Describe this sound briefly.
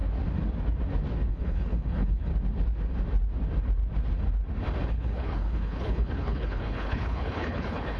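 Loaded freight cars (flatcars carrying wind turbine blades) rolling past close by. The steel wheels rumble steadily on the rails.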